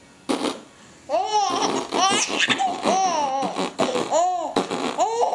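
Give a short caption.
A young baby laughing hard in repeated bursts of high, squealing giggles.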